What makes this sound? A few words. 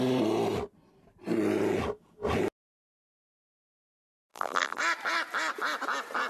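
bear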